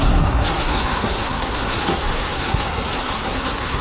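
Water running from an outdoor tap into a metal stovetop kettle as it is filled, a steady rushing hiss. A muffled bump comes at the start and a single light knock a little under three seconds in.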